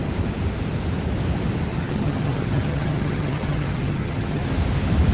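Ocean surf breaking along a rocky shore, a steady low rumble with wind buffeting the microphone. Near the end a wave breaks against the rocks close by and the sound gets louder.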